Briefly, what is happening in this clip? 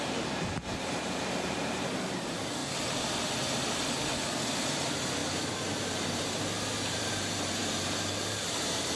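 Fendt 936 Vario tractor's six-cylinder diesel engine running steadily under load, hooked to a Veenhuis slurry tanker.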